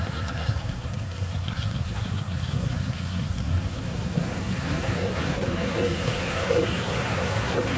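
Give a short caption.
Jeep Cherokee XJ engine revving under load as it climbs a loose pea-gravel hill, the engine note wavering up and down.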